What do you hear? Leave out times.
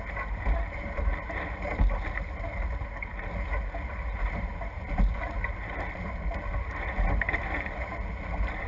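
Wind buffeting the microphone over the rush and spray of water off the hulls of a Nacra F18 Infusion catamaran sailing fast, with irregular gusty thumps.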